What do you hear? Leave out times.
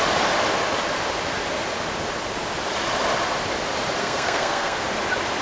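Sea water washing and lapping.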